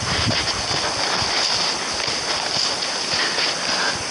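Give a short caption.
Footsteps on a sandy dune path: a run of light, irregular steps.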